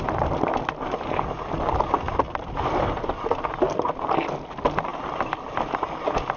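Mountain bike clattering over a rocky trail: an irregular rattle of many sharp knocks as the tyres hit loose stones and the bike's chain and frame shake.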